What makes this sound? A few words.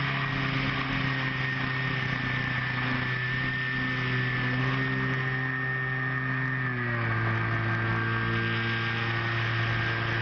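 RC plane motor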